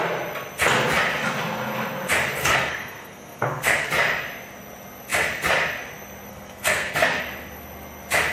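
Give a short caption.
Sandorè New Magic biscuit extruder with MC60 automatic tray-loading unit cycling.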